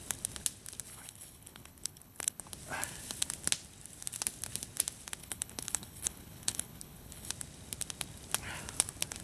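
Wood campfire crackling, with rapid, irregular sharp pops.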